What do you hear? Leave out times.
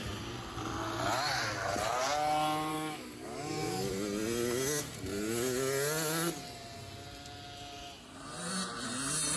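Small dirt bike engine revving up and easing off over and over as the bike rides around a dirt track, its pitch climbing in several runs and falling back between them.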